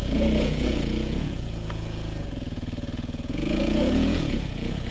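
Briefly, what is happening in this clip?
Suzuki RM-Z450's single-cylinder four-stroke engine running at low revs, with several bursts of throttle as the bike is worked over rocks, and a few knocks from the bike against stone.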